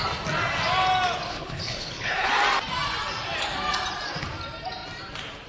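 Live basketball game sound in a gym: a basketball bouncing on the hardwood court amid shouts and voices from players and spectators. The sound breaks off suddenly a little under three seconds in and resumes.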